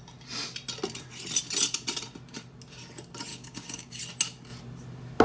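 Kitchen utensil handling: a spoon clinking and scraping against a bowl and glass jars as chia seeds are spooned in, scattered light taps with a sharp knock near the end.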